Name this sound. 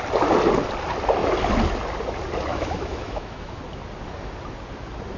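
water splashing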